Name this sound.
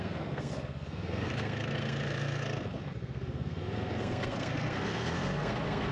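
snowmobile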